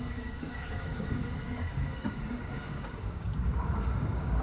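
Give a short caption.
Kintetsu Hinotori limited express train running on the line: a steady rumble of wheels on rail.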